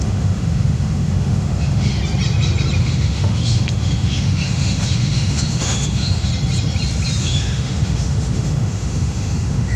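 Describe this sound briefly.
Outdoor ambience: a steady low rumble of wind on the microphone.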